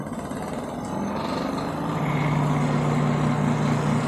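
Motor of a Camel single-tub spin dryer starting and spinning up: a steady hum that grows louder and settles into a strong steady low tone about halfway through. The dryer is running again after a loose wire was reconnected.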